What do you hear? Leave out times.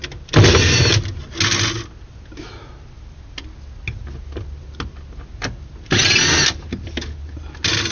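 Milwaukee cordless drill/driver running in a series of short bursts, about seven loud ones and a few weaker ones, as it backs screws out of the ice maker's mounting frame.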